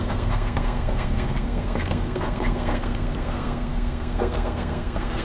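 Pencil writing on paper: faint, irregular scratching strokes as words are written out, over a faint steady hum.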